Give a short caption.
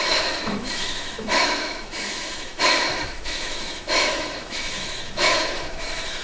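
A woman breathing hard, catching her breath after an all-out effort on an exercise bike.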